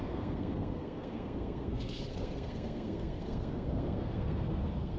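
Ocean surf breaking on the shore under a heavy rumble of wind on the microphone, with a brief hiss about two seconds in.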